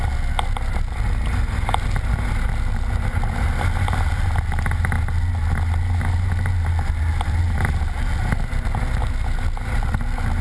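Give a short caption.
Motorcycle engine running under way on a rough dirt track, its low note swelling and easing at times, with wind rushing over the microphone.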